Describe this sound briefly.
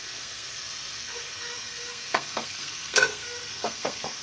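Vegetables sizzling as they fry in a steel kadai, a steady hiss.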